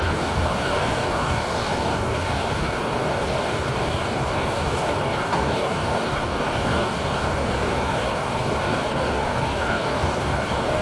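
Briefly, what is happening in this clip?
Temsa Maraton coach driving at speed on a motorway: a steady mix of engine rumble and road and tyre noise, with a few faint short ticks or rattles.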